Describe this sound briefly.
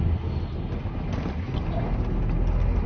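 Heavy truck's diesel engine running with a steady low drone, heard from inside the cab while driving slowly, with faint clicks and rattles over it.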